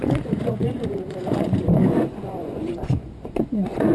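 Indistinct conversation between people, with a few sharp clicks near the end.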